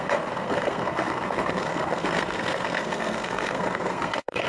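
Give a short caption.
Steady car road and engine noise as picked up by a dashcam.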